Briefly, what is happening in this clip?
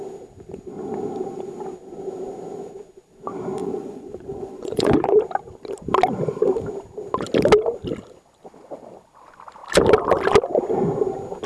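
Sea sound picked up through a waterproof action camera's housing as it goes underwater.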